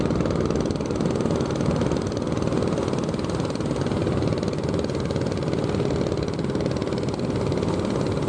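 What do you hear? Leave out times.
Inboard engines of motorised wooden fishing boats running steadily as they come in through the surf, with a low rumble and a knocking beat mixed into sea noise.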